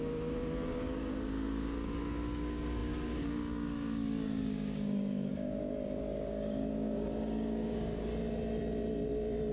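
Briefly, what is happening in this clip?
2020 Kawasaki Ninja 400's parallel-twin engine heard from on board, its note rising under throttle and falling again several times as the rider rolls off and lets engine braking slow the bike into corners. A steady rush of wind runs under it.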